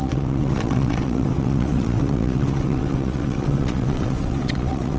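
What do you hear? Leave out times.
Car driving, heard from inside the cabin: a steady low rumble of engine and tyre noise.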